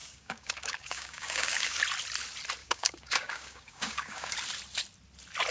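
Feet sloshing and stirring through shallow muddy water, with a longer stretch of splashing about a second in, another near the end, and scattered small clicks.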